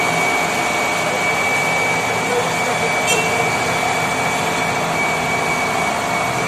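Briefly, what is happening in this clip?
Hydraulic excavator's diesel engine running steadily as the machine works its way down off a flatbed truck, with a thin steady high whine over the drone.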